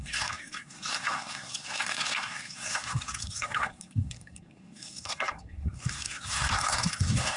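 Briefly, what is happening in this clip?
Seawater splashing and dripping in irregular bursts, with short knocks, as a fishing net is hauled aboard a small boat.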